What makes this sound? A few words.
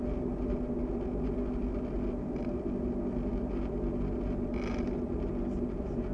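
aircraft engine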